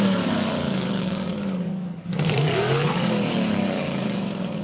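Car engine revved hard through a side-exit exhaust that is shooting flames, in two long surges with a brief cut about two seconds in.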